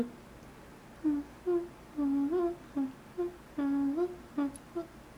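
A woman humming a short tune softly with her mouth closed: a run of brief notes and a few longer held ones that step up in pitch, starting about a second in.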